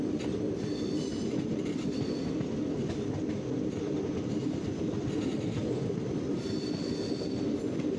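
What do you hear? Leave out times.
Passenger train running at speed, heard from an open coach window: a steady, loud rumble of wheels on the track, with a few brief high squeaks from the wheels now and then.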